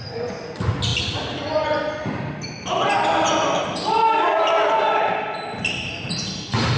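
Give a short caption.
Players and spectators calling out and chattering in a reverberant gym, with several sharp thuds of a volleyball being hit and bounced on the court.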